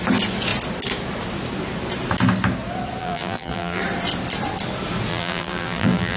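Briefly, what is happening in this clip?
Garlic cloves being peeled by hand and dropped into a plastic blender cup: scattered small clicks, taps and rustles.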